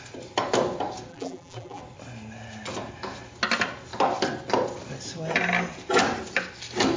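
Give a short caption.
Irregular metallic clanks, knocks and scrapes as a starter motor is twisted and worked out of a tight space, bumping against the engine, frame and brake lines.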